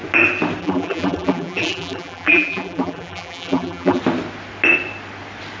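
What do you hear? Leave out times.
Stone pestle pounding and grinding green chilies in a stone mortar (ulekan in a cobek): irregular knocks of stone on stone, each with a short ringing clink.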